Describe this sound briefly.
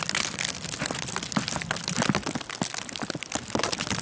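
Footsteps crunching in deep snow.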